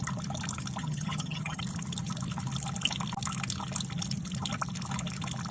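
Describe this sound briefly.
Water being skimmed off a steam boiler, pouring in a thin steady stream from a cast-iron fitting into a bucket and splashing, carrying the surface oil off the boiler water. A steady low hum runs underneath.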